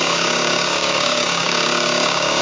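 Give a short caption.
Mamod SE2 toy steam engine running, its single oscillating cylinder giving a fast steady beat over hissing steam.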